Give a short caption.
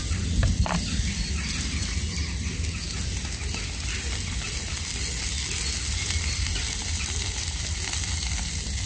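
Food sizzling as it fries in a pan over a small twig stove, a steady hiss with a few knocks and taps.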